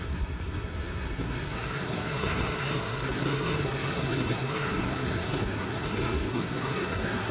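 Sikorsky Skycrane heavy-lift helicopter running on the ground with its rotors turning: a steady turbine whine over the rotor noise, growing a little louder over the first two seconds.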